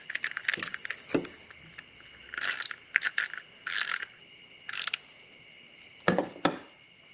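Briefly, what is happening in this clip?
Metal hand tool working a bolt through a white PVC pipe cap: a run of quick light metallic clicks.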